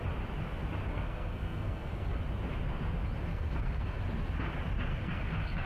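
Metre-gauge steam locomotive rumbling slowly into a station. Near the end comes a quick run of short sharp knocks.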